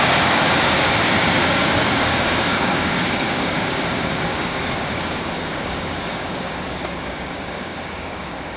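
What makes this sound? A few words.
train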